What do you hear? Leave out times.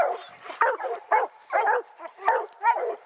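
A pack of hunting hounds barking treed at the foot of a tree, the bark of dogs holding game up a tree.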